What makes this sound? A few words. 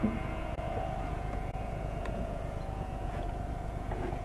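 machine hum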